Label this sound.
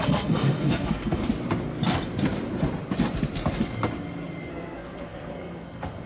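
tram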